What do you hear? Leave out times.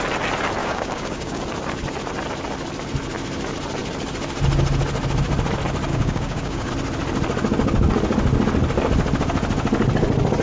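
Helicopter in flight, heard from inside the cabin: a steady rotor and engine drone.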